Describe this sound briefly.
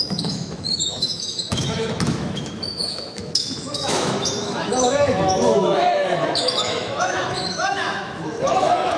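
Basketball game sounds in an echoing gym: the ball bouncing on the hardwood court and players' voices calling out.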